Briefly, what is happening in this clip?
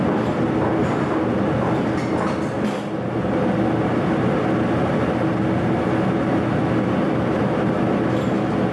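Commercial kitchen exhaust hood fan running steadily: a loud, even noise with a constant hum.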